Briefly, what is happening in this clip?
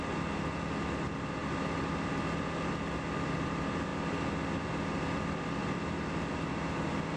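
Light aircraft's engine and propeller droning steadily in level flight, holding one even pitch throughout.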